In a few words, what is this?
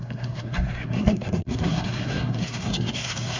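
sandpaper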